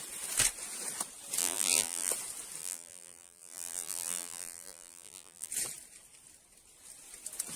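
Dry brush and leaf litter rustling and crackling in irregular bursts as a person handles dry branches and steps about, with a few sharp twig snaps.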